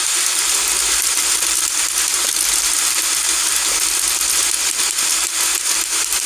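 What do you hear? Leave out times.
RigidBot 3D printer running a print, its stepper motors driving the print head back and forth.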